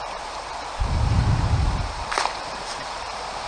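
A single sharp crack of an air rifle shot about two seconds in, after a second or so of low rumble.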